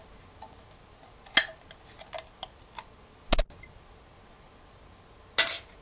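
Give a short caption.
Irregular metallic clicks and scrapes of a snap-off utility knife's blade working against an aluminium drink can.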